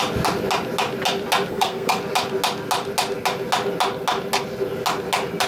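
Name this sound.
hammer on steel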